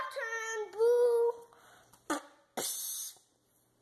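A young child's high-pitched, drawn-out sung "aaah", wavering in pitch for about a second and a half, then a short breathy hiss about three seconds in.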